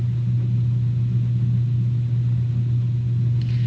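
A steady low electrical hum with faint hiss, unchanging and with no other sound. It is hum picked up in the recording's microphone chain, the same hum that runs under the narration.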